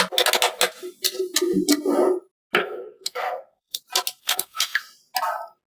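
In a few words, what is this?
magnet balls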